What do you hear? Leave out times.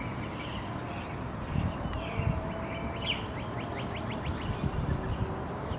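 White-throated sparrow singing.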